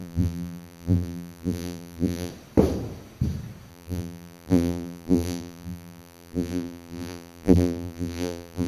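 A steady series of dull thuds, about one every two thirds of a second, each trailing off in a short ringing echo.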